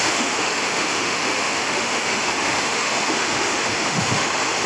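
Shallow river running over rocks: a steady rush of water through the riffles.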